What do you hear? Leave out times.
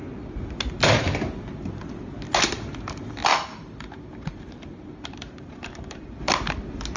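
Nerf Rival Knockout foam-ball blaster being primed and fired again and again.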